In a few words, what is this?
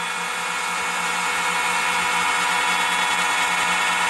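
drone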